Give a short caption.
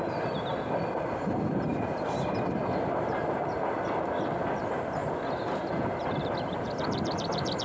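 Heavy freight train's wagons rolling along the track, a steady rumble with rail clatter.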